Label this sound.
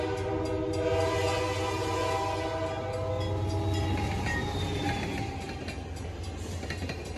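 train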